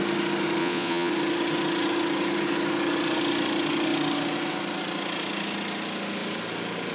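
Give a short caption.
Mattress quilting machine running, its sewing head rapidly stitching through a quilted mattress panel: a dense, steady mechanical chatter with a machine hum underneath.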